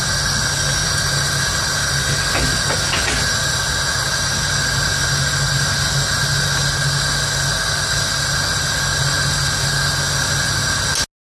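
Steady hiss of a gas stove burner under a pot of soup coming to the boil, with a low hum. There are a couple of light knocks about two and a half seconds in, and the sound cuts off suddenly near the end.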